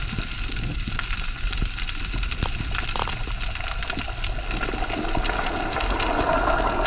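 Underwater reef ambience: a constant fine crackle of many small clicks, typical of snapping shrimp, over a low rumble of water moving past the camera housing. The water noise grows a little louder toward the end.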